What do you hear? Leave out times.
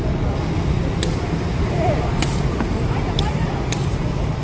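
A feathered shuttlecock (đá cầu) being kicked back and forth between two players.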